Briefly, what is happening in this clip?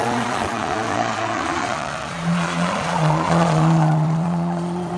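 A sports coupe doing donuts: its engine is held high in the revs while the rear tyres spin and squeal.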